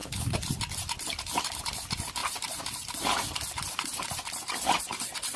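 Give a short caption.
Boxer dog snapping its jaws at a stream of water from a squirt gun.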